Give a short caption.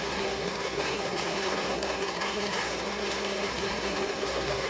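Handheld muscle vibrator running steadily as a vibration table, shaking a mold of freshly poured molten pewter to settle the metal into the fine detail.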